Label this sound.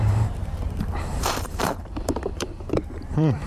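engine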